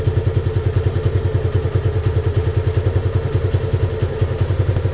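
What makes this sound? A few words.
motorcycle engine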